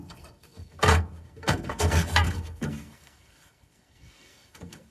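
A few short knocks and scrapes, the loudest about a second in and more around two and three seconds, then only faint background noise.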